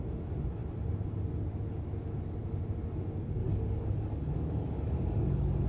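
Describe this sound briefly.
Cabin sound inside a Mercedes-Benz Citaro Hybrid city bus on the move: a steady low engine and drivetrain drone mixed with road noise.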